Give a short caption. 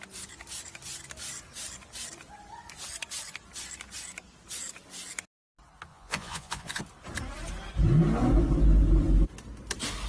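A car engine revving.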